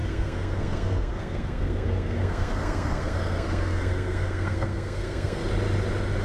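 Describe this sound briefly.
Honda S2000's four-cylinder engine heard from inside the cabin while it is driven hard on track, with a steady hiss of wind and road noise.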